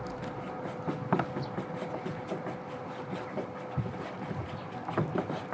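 Wooden chopsticks stirring batter in a stainless steel bowl, with irregular light clicks and scrapes against the metal, over a faint steady hum.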